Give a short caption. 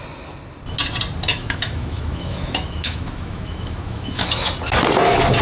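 Small metal parts being handled and fitted, giving scattered light clicks, clinks and taps.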